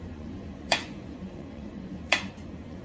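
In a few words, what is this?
metronome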